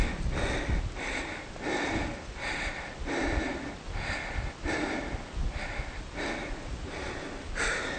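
A climber's heavy breathing, panting in and out about twice a second, over a low rumble on the microphone.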